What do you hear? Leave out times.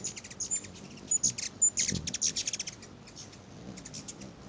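Hummingbirds squabbling at a feeder: bursts of rapid, very high-pitched chattering and sharp single chip notes, the aggressive calls of birds chasing each other off the feeder.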